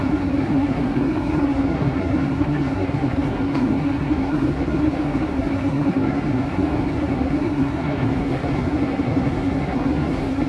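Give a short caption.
Caterpillar 330D L hydraulic excavator's diesel engine running steadily under working load as the machine digs, swings and dumps.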